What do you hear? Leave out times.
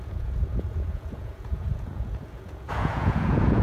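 Low wind rumble on the microphone of a camera riding on a moving bicycle.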